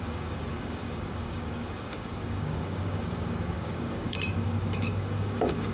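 Insects chirping steadily in an even, high-pitched pulse. About four seconds in there is a faint glassy clink, and near the end a short, sharp knock.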